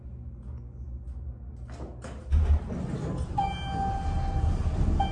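National elevator car stopping at a floor and its doors sliding open. A low thump comes first, then a steady high tone sounds twice with a short break between. A sharp clunk comes near the end as the doors begin to open.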